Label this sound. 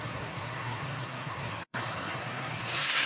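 hot oil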